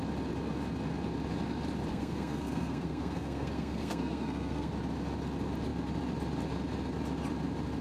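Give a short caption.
Steady in-cabin noise of an Airbus A320-216 in flight, a loud, even rumble of its CFM56 jet engines and airflow heard from a window seat over the wing, with a faint steady whine above it.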